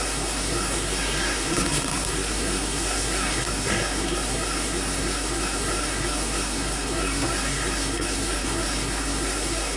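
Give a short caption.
Steady electrical mains hum with a stack of even overtones, picked up by the recording setup.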